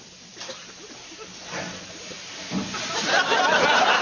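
Studio audience laughter, quiet at first and then breaking out loudly about three seconds in, just after a sudden low thump.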